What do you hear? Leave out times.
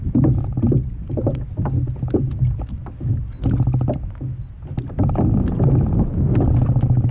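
Wind rumbling on the microphone and water lapping and slapping against a kayak's hull, with scattered knocks.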